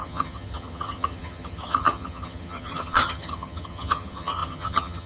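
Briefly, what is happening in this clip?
Close-up chewing and crunching of pieces of a baked clay cup.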